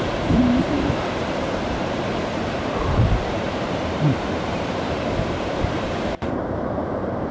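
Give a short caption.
Water rushing steadily over a series of small rock cascades and a low ledge into a shallow river pool.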